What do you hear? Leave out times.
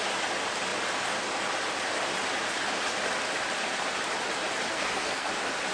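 Steady rushing noise of running water, even throughout.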